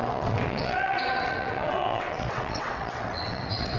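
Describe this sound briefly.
A basketball game in a large echoing gym: a ball bouncing on the hardwood floor and shouting voices from players and spectators.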